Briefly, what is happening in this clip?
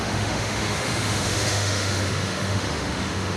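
Steady road traffic noise from vehicles passing on the street alongside.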